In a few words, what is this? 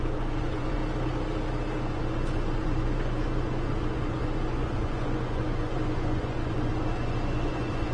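car engine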